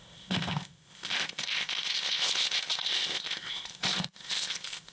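Crinkling and rustling of handling, with a sharp knock about half a second in and another about four seconds in.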